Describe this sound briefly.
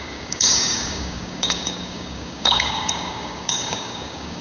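Water dripping from a tap into a stainless-steel sink.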